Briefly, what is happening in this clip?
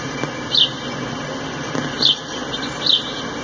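Freight train cars rolling past at a grade crossing: a steady rumble of wheels on the rails.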